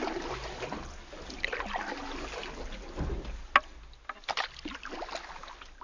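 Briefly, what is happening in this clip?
Canoe paddle strokes in calm river water: the Bending Branches paddle blade dipping and pulling through the water.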